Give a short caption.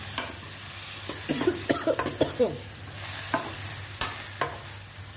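Ridge gourd sabzi being stirred in a hot, thin kadhai: a steady sizzle of frying, broken by repeated knocks and scrapes of the stirring utensil against the pan.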